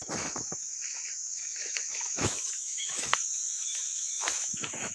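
Steady high-pitched chorus of forest insects, with footsteps crunching and rustling through dry leaf litter.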